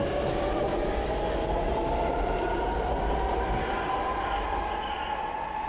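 Brussels Metro train pulling away from the platform: its traction motors whine, rising steadily in pitch as it speeds up, over the rumble of the wheels on the rails. The sound fades after about four seconds as the train leaves.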